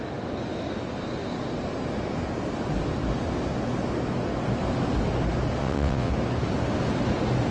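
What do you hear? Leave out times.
100 Series Shinkansen train running along the station tracks.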